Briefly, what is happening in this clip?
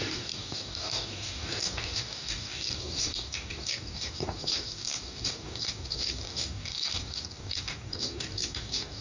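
Domestic cat licking a paste treat from a squeezed sachet.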